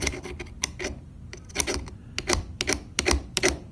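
Serrated jaws of grozzing pliers scraping and clicking against a hot soldering iron's tip as the iron is rolled back and forth, metal on metal, in quick irregular clicks. The pliers are filing built-up gunk off the tip, which had left only its very end working.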